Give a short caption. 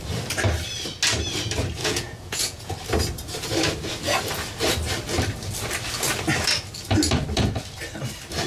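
Knocks and clatter of a heavy inverter unit being handled and fitted against the steel wall of an equipment bay.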